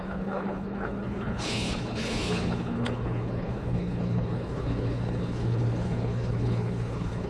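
City street traffic with a large vehicle's engine running steadily at a low hum, and two short air-brake hisses about one and a half seconds in, followed by a sharp click.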